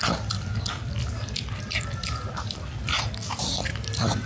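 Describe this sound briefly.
A piglet and a baby macaque eating at close range: chewing and crunching on fried potato, with many small clicks and smacks.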